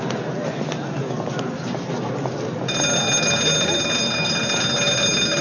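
Background ambience with faint scattered clicks. About two and a half seconds in, a bell starts ringing steadily on several high tones and holds for about three seconds.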